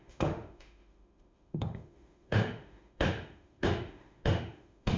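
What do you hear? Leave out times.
Carving axe hewing an alder spoon blank on a chopping stump.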